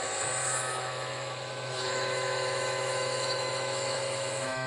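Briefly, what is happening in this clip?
CNC router spindle driving a 16 mm four-flute end mill through a thick block of PE500 plastic: a steady motor whine with a hiss of cutting.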